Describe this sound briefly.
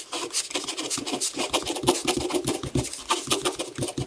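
Ballpoint pen scratching on paper as it writes out words in quick, irregular short strokes.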